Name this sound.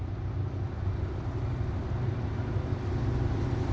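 train horn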